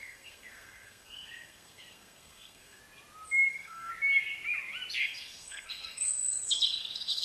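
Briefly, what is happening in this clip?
Songbirds singing and chirping in several overlapping, busy phrases, in four spells with short quiet lulls between.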